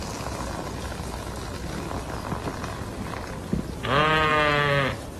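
A Zwartbles ewe bleating once, a single wavering call of about a second near the end, against otherwise faint outdoor background.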